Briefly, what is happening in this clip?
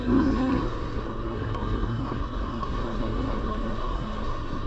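Four-stroke single-cylinder dirt bike engine being ridden, its revs rising and falling with the throttle, over a constant low wind rumble on the microphone.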